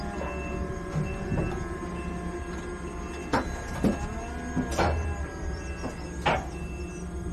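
MAN eTGX electric truck reversing slowly, its electric drive whining in steady tones that glide in pitch now and then, while a reversing beeper sounds about once a second. Three sharp clicks come about a second and a half apart in the second half.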